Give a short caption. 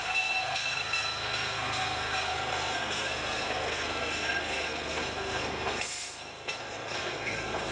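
Bell on a small narrow-gauge diesel locomotive ringing over and over at a steady rhythm as the train rolls slowly past, with the engine running and the wheels clicking on the rails.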